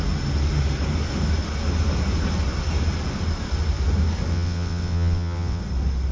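Steady rumble of the DisneySea Electric Railway's trolley-style train running along its elevated steel bridge track.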